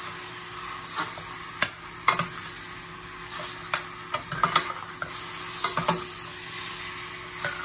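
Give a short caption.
Pork ribs and chopped vegetables sizzling as they sear in a hot stainless steel pan, no oil added, only the meat's own fat. A metal spoon turns them, scraping and clicking against the pan many times.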